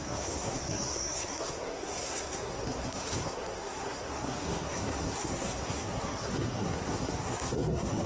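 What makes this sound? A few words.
wind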